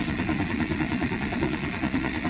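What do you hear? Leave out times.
1991 Mercedes-Benz 190E engine running at a steady idle just after its first start on new fuel injectors, with the fuel system not yet fully bled.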